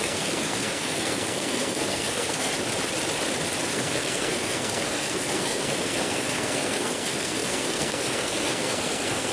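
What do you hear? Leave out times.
Several waterfall streams pouring down a cliff into a pool, a steady, even rush of falling and splashing water.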